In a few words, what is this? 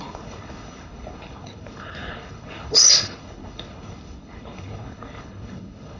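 monkey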